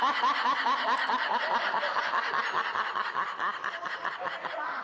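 Laughter: a rapid run of short 'ha-ha' pulses, fading out near the end.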